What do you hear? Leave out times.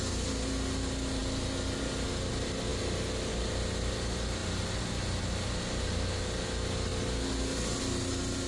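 Supermarket refrigeration compressor rack running in its machine room.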